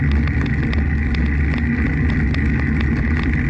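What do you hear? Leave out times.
Steady low rumble of wind buffeting the microphone of a camera moving along a paved path, with a faint, even high whine and light scattered ticks.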